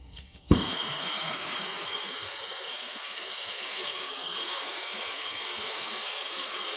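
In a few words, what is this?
soldering torch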